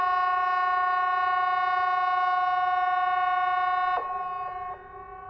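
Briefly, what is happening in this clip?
Hesa Fredrik civil-defence warning horn sounding during its quarterly test.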